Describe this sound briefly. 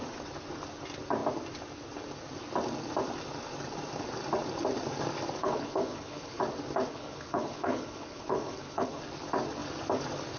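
Thick cream sauce simmering in a frying pan as it reduces and thickens, stirred with a silicone spatula.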